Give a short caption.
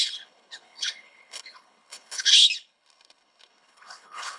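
Young macaques squealing while they wrestle and play: a handful of short, high squeals with pauses between them.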